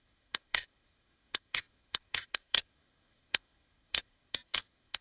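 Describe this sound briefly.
Computer mouse button clicking at irregular intervals, most clicks coming in quick pairs, over a faint steady hiss.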